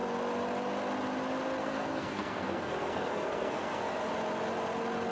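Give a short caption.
Tuned Volvo 850 T5R's turbocharged inline five-cylinder engine heard from inside the cabin, pulling hard at speed over road and tyre noise.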